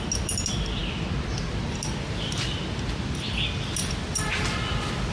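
A few light clinks and taps, a quick cluster about half a second in and single ones near 2 and 4 seconds, over a steady low rumble.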